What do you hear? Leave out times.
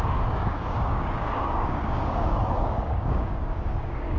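Wind rumbling on the microphone of a moving bicycle, over steady road noise from freeway traffic just beyond the fence.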